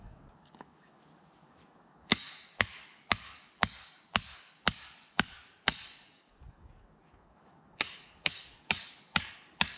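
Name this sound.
hammer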